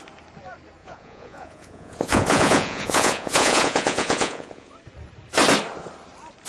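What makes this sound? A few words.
gunfire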